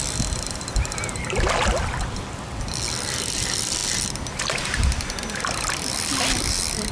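Fishing reel clicking as a fully-scaled carp is played in, with light water splashing.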